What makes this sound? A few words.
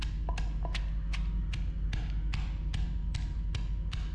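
mortar and pestle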